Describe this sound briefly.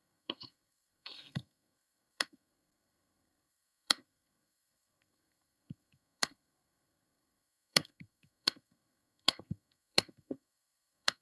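Scattered sharp clicks of a computer being worked through the presenter's microphone in a quiet room, about twenty of them at uneven intervals, some in quick clusters.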